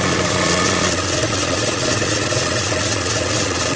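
Sewing machine running steadily as it stitches a trouser leg seam, its motor humming, then stopping right at the end.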